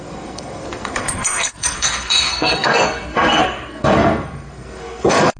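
Chain of progressively larger dominoes toppling: faint light clicks about a second in, then about half a dozen clacks, each heavier than the last, ending with the largest slab falling about five seconds in. The sound then cuts abruptly to a low, steady rumble of a large explosion.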